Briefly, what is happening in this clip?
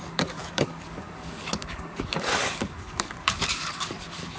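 Irregular scraping and rubbing with scattered light knocks, like things being handled and stirred clumsily, over a faint steady hum.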